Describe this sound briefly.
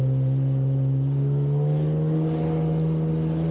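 Jet ski engine running under way.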